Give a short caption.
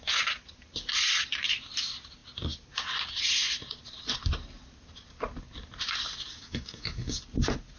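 A square sheet of origami paper being folded by hand: rustling and crackling as the sheet is bent, with sharp snaps and rubs as fingers press the crease flat against the tabletop.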